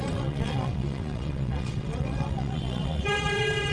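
A vehicle horn honks once, a single steady note lasting under a second near the end. Underneath are a low steady traffic rumble and background voices.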